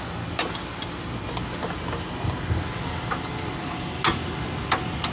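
Sharp metal clicks from a hand-held waffle iron being closed and set on the grate of a portable gas stove: a handful of separate clicks, the loudest about four seconds in.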